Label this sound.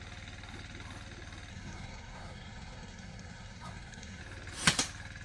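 knock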